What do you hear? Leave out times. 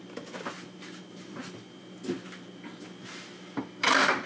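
Kitchen handling noise: scattered soft taps.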